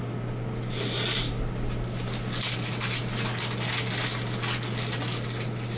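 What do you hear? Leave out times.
Scattered light clicks and rustles of trading cards and foil pack wrappers being handled on a table, over a steady low electrical hum.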